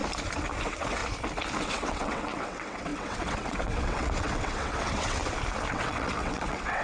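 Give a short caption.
Mountain bike descending a dry dirt trail: tyres crunching over loose stones, dirt and dry leaves while the bike rattles steadily, with a few sharp knocks as it hits bumps.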